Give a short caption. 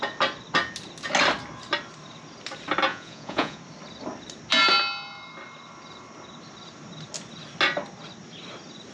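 Repeated sharp metal clicks from tools working a press to push the wheel hub into a newly installed wheel bearing.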